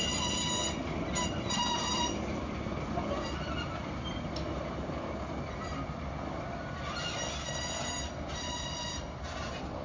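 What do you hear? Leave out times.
Meitetsu 2230-series railcars rolling slowly around a curve behind a diesel locomotive, their steel wheels squealing in high ringing tones that come and go over a steady low rumble of the train.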